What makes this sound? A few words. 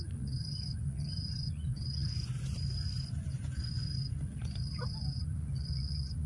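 insects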